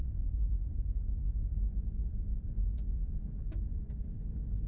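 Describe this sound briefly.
Vehicle driving on a gravel road at around 30 mph, heard from inside the cab.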